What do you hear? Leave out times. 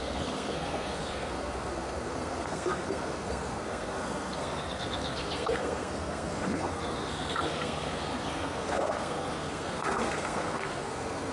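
Lakeside outdoor ambience: a steady rushing noise with birds trilling faintly in the background.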